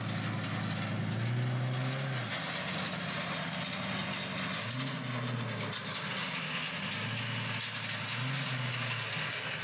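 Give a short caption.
Lamborghini Gallardo V10 running through a pair of five-foot cone-shaped exhaust tips, extremely loud.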